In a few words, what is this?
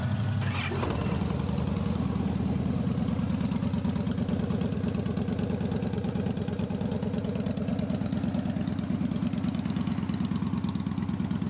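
motorcycle engine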